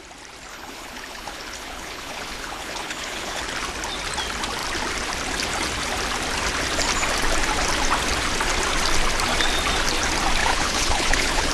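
A steady rushing of running water fades in from silence about half a second in and grows gradually louder.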